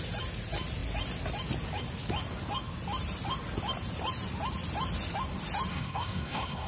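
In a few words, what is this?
waterhen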